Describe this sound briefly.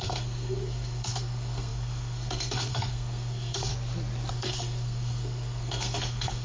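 Computer keyboard typing.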